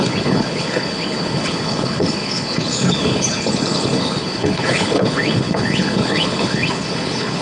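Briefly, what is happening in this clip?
Steady high-pitched drone of insects, with scattered knocks and scrapes of handling against the wooden coop.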